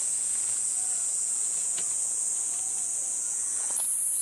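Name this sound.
insects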